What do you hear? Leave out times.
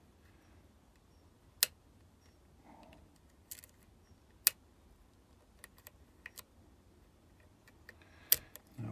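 Irregular small metallic clicks and ticks from a lock pick and tension tool working inside a 5-pin Medeco cylinder, a few of the clicks sharper and louder. All pins are already set at shear, and the clicking is the pick rotating them to line up the sidebar.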